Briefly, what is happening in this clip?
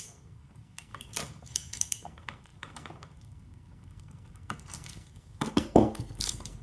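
Scattered small clicks and taps from hand-wiring an electrical outlet: the neutral wire is hooked around the outlet's screw terminal and the screw is tightened with a screwdriver.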